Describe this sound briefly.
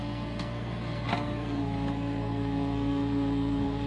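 Komatsu PC45 mini excavator running steadily as it digs soil.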